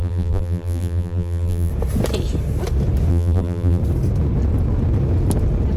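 Loud, steady low rumble inside a car's cabin, a little louder from about two and a half seconds in, with a few faint ticks from a cardboard phone box being handled.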